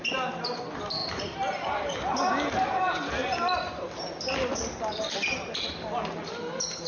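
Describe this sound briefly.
A basketball bouncing on a hardwood gym floor, mixed with voices of players and spectators.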